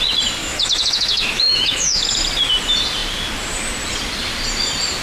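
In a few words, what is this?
bird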